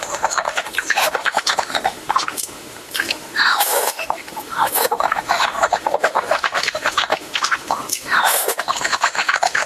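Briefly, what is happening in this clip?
Close-miked eating: crackly crunching and chewing of crisp fried chicken crust, with several longer wet slurps of thick sauced noodles.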